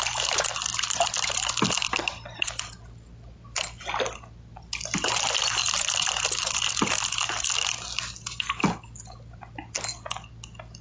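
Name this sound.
fishing reel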